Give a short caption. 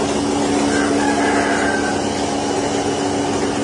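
Milking machine vacuum pump running with a steady hum while transparent-can units milk cows.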